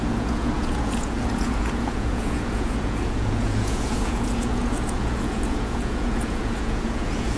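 A person chewing a mouthful of cooked baby octopus: faint mouth sounds and small scattered clicks over a steady low hum.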